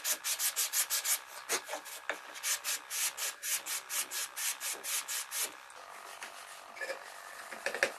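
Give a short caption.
Hand sanding of wood.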